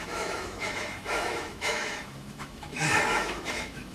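A man breathing hard in several forceful, gasping breaths as he strains through a high-intensity set on a weight machine, the loudest breath a little after two and a half seconds in.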